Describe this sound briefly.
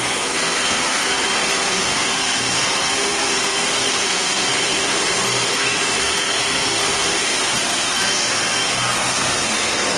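Hardinge Elite II-8/51 CNC lathe running under power while cutting parts: a loud, steady machine noise with several held whining tones that shift in pitch a few times as the machining changes.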